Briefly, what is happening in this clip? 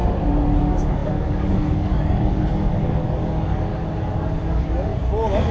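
A VW Beetle drag car runs loud down the strip on a full-throttle run.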